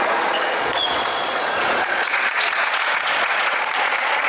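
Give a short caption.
Steady clatter of a busy table tennis hall: balls clicking off tables and rubber paddles at many tables at once, blending into an applause-like din with voices mixed in.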